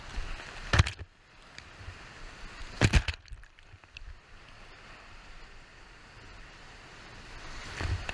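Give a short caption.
Whitewater rapids rushing around a kayak, heard from a GoPro on the paddler's helmet, with frequent sudden splashes and knocks as paddle strokes and breaking waves hit the boat and the camera.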